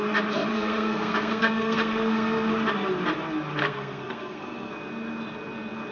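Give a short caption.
Bernardo Profi 400 V metal lathe running, a steady gear-and-motor whine with irregular ticks, as a parting tool cuts into the spinning bar.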